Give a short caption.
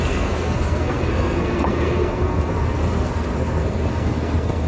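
Heavy truck engine idling steadily with a low, even hum.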